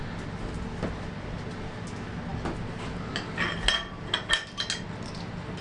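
A quick cluster of light metallic clinks about two-thirds of the way through: small steel fittings knocking together as they are handled and slipped over the engine block's cylinder studs.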